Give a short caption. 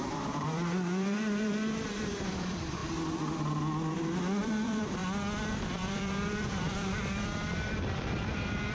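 Racing kart engine heard onboard.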